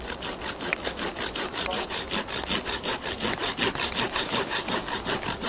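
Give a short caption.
Hand-held curved-blade garden saw cutting through a wooden stake in quick, even back-and-forth strokes.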